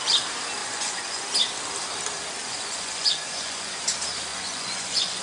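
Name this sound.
bird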